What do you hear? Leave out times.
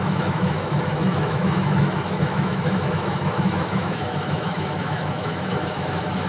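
Coconut-fibre (coir) spinning machine running: a steady, loud mechanical drone from its drive, belts and spinning spindles.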